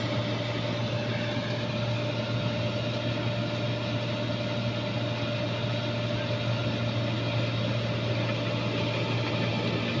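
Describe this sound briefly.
New Holland 1545 combine harvester running steadily while it cuts rice. Its diesel engine and machinery make a constant low drone.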